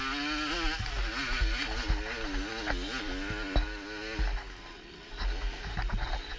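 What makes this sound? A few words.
moped engine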